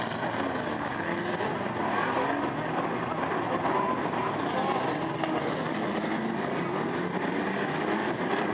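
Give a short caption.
Engines of banger racing cars running and revving on the track, under continuous talk and chatter from spectators close by.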